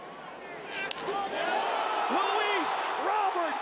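A single sharp crack of a baseball bat hitting the ball about a second in, on a home-run swing, over ballpark crowd noise that swells afterward, with an announcer calling the hit.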